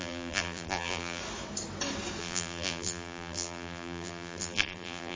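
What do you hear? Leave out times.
Metal spoon spreading thick pizza sauce over raw dough on a metal plate, with irregular light clicks and scrapes as the spoon touches the plate.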